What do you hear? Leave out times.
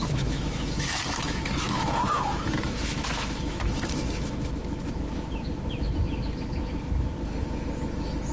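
Steady low hum of an idling vehicle.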